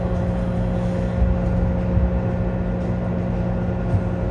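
Interior running sound of a Seoul Subway Line 6 electric train with Mitsubishi IGBT-VVVF drive: a steady rumble of wheels on rail under an even hum that holds one pitch throughout.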